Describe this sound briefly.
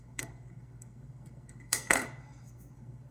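Flush cutters snipping off the excess leads of freshly soldered PNP transistors on a circuit board.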